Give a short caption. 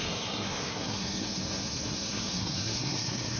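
Steady engine and wind noise of a light vehicle driving along a road, heard from on board.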